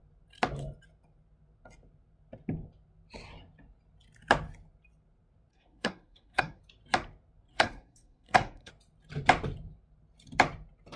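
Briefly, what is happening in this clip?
Kitchen knife slicing chayote on a plastic cutting board: sharp, irregular taps of the blade striking the board.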